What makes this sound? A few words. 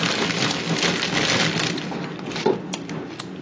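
plastic bag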